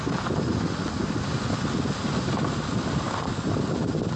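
Wind buffeting the microphone over the rough rumble of a vehicle driving along a rutted dirt road.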